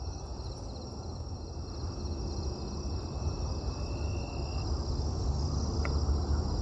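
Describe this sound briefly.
Night insects trilling steadily in a high-pitched chorus.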